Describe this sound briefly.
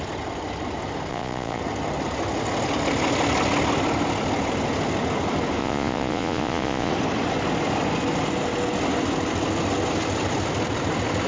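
Freight train hauled by a Renfe class 321 diesel-electric locomotive passing close by.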